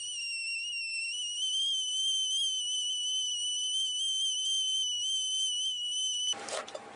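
Kettle whistling at the boil: one steady, high whistle that wavers slightly and cuts off about six and a half seconds in. Then a knife chops through fresh coriander, two sharp chops near the end.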